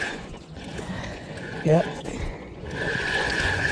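Spinning reel being cranked to bring in a hooked fish, giving a steady high whine that comes and goes and is strongest near the end. A short spoken "yep" comes about two seconds in.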